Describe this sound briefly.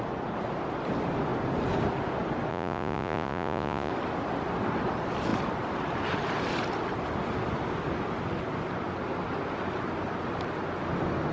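Low, steady rumble of the Ro-Ro passenger ferry Ritsurin No. 2 manoeuvring off its berth, heard across open water with wind noise on the microphone.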